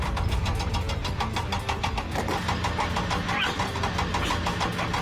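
Motor-vehicle engine running steadily with a rapid, even chugging, for a toy dump truck driving over sand, with a sharp knock about two seconds in.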